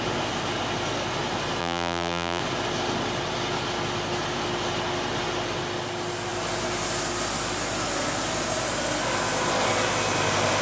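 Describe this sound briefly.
Wood-Mizer LT50 band sawmill running steadily.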